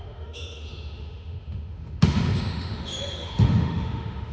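A volleyball struck twice, about a second and a half apart, each hit sharp and echoing in a large gym, with sneakers squeaking on the hardwood court.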